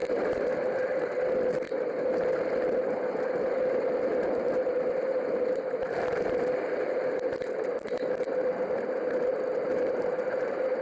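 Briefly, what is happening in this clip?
Steady wind and tyre noise from a mountain bike ridden on tarmac, picked up by a camera carried on the bike or rider, with a constant hum.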